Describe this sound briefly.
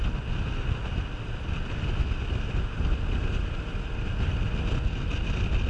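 Heavy wind rush on a helmet-mounted action camera's microphone at road speed on a Kawasaki Ninja 500R, with the bike's parallel-twin engine running steadily underneath.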